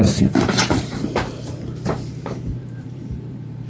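A voice trails off at the start, then a quiet pause with a few faint soft taps of pen-and-paper handling, and one sharp click just before the end.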